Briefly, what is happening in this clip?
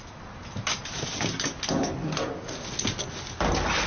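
Rummaging in a dumpster: a reach grabber clacking and trash rustling as a small electric fan is hooked out by its cord.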